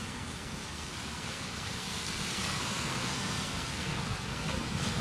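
Steady wash of surf breaking on a rocky shore.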